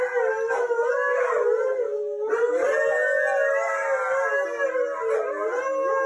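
Several dogs howling together, their long, wavering howls overlapping at different pitches, with a brief break about two and a half seconds in before the chorus starts up again.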